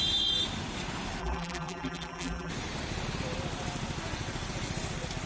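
Mobile crane's diesel engine running steadily with a low throb while it holds a small shop cabin aloft. A high steady tone sounds at the start and cuts off within the first second.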